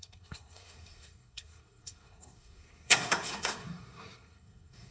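Scattered light clicks and taps of small metal engine parts being handled and fitted, with one louder clatter a little over halfway through.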